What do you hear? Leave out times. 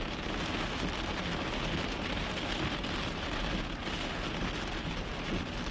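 Heavy rain falling hard on a car's windshield and roof, heard from inside the moving car in a severe thunderstorm, as a steady dense hiss.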